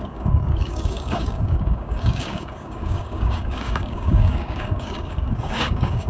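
Wet, sudsy foam sponges squeezed and kneaded by gloved hands, squelching in irregular crackly bursts every second or two.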